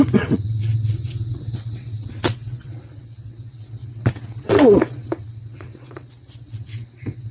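Insects droning steadily and high-pitched in an oil palm plantation, with a few sharp knocks and thuds as fresh fruit bunches are loaded onto a motorbike's wooden rack. A short voice sound with sliding pitch comes about four and a half seconds in.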